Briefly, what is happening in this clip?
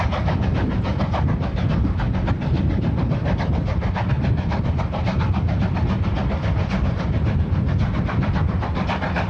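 Steam locomotive hauling a passenger train under heavy steam, its exhaust beats running fast and continuous over the rumble of the train.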